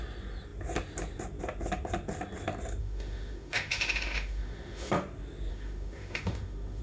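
A clear plastic jar's white screw lid being handled and twisted off on a granite countertop: a run of small plastic clicks, then a sharper clack about three and a half seconds in as the lid is set down, followed by a few single taps of the plastic scoop.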